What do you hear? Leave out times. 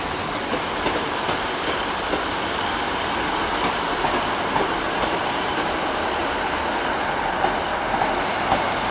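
Class 156 'Super Sprinter' diesel multiple unit rolling into a station platform with a steady rumble.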